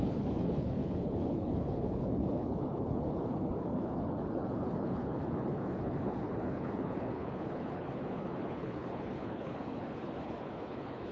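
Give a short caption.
Ocean surf on a sandy beach.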